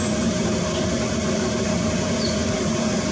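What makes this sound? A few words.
machine hum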